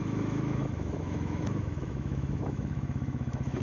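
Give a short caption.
Single-cylinder engine of a Bajaj Pulsar NS200 motorcycle running steadily at low speed while riding, with a heavy low rumble throughout.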